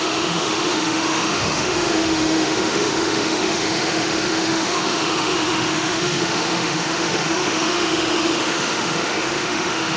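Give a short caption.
Shark Stratos upright vacuum cleaner running over carpet: a steady whir of motor and brushroll with a humming tone.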